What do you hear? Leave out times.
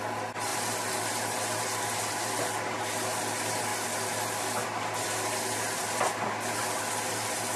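Shower water running steadily.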